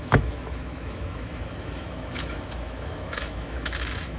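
A pistol frame and a bench block handled on a gun-cleaning mat: one sharp click a third of a second in, then a few faint brief scrapes and rustles.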